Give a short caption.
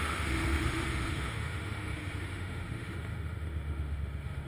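Snowmobile engine running under way, its pitch rising and falling with the throttle, with wind noise on the microphone.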